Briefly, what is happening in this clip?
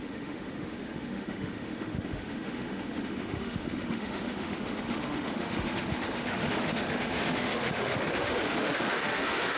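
A C2 narrow-gauge steam locomotive draws near and passes.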